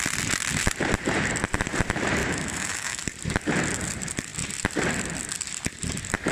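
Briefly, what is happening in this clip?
Ground-level fireworks going off.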